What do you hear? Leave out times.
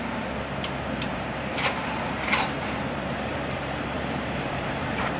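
Di 6 diesel locomotive's engine running with a steady low hum.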